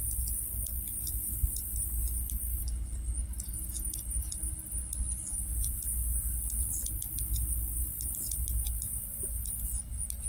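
Knitting needles clicking and tapping against each other as stitches are worked, light irregular clicks, sometimes several in quick succession, over a low steady rumble.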